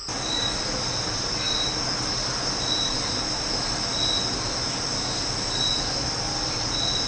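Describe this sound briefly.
Crickets at night: a steady high trill.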